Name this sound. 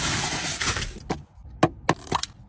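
aluminium foil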